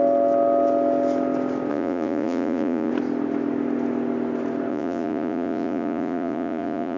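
Federal Signal 2T22 dual-tone electromechanical warning siren sounding its steady Full Alert tone, a held chord-like wail.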